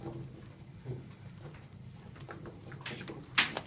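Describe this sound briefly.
Trading cards being handled on playmats: scattered short taps, slides and clicks.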